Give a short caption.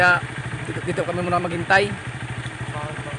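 Motorcycle engine idling steadily, a low even putter.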